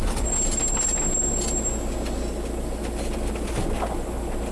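Motorhome engine running as it moves slowly onto a pitch: a steady low rumble, with a few light clicks in the first two seconds.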